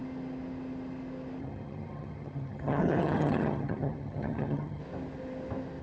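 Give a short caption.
Excavator engine running steadily.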